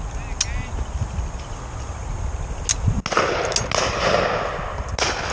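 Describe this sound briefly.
Shotgun shots on a pheasant shoot: about eight sharp cracks at irregular intervals, some louder than others.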